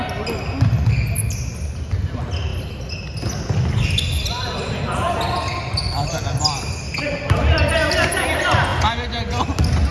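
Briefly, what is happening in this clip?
Basketballs bouncing on an indoor court floor as players dribble during a game, echoing in a large sports hall, with players' voices calling out over it.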